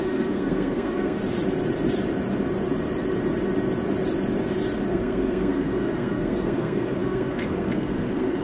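A steady whirring roar with a low hum runs throughout, and a metal spatula scrapes and taps a few times against a nonstick wok as fried rice is scooped out of it.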